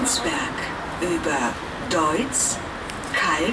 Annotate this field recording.
Stimmen, Schritte, Ampelklacken (für Blinde), Straßenbahntüren warnen piepend vor dem Schließen, in der Umgebung Busse und Autos. Voices, footsteps, lights clack (for the blind), tram doors warn bleeping before closing, around buses and cars.